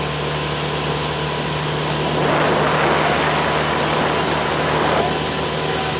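Outboard motor of a small boat running steadily with a low hum, while a louder rushing noise swells for about three seconds in the middle.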